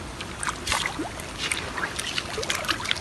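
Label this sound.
fish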